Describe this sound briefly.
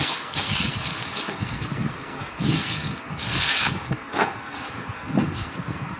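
A light bar in a plastic sleeve sliding into its cardboard box: plastic and cardboard rubbing and rustling in several bursts, with two sharp knocks later on as it settles in the box.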